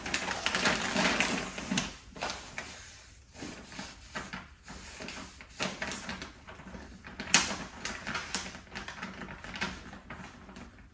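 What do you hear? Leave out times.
Close-up handling of gift wrapping paper: crinkling and rustling in short, irregular bursts.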